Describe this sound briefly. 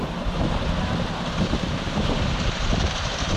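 Concrete mixer truck running with its drum turning to discharge, a steady low hum, while wet concrete slides down the chute and pours into a hopper with a continuous rushing hiss.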